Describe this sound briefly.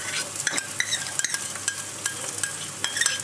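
Spice masala frying and sizzling in a non-stick pan.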